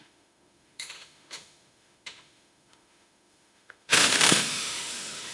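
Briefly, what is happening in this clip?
Tool work on the 15 mm lower ball joint bolt of a Polaris RZR 1000's front suspension: a few light metal clicks.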